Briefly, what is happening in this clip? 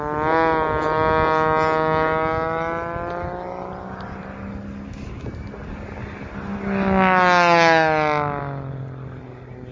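Aerobatic display aircraft flying past overhead, the engine sound swelling and sweeping in pitch as each one passes.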